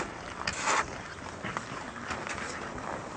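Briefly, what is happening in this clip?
Aerial ropeway machinery running: the cables and sheave wheels clatter and rattle.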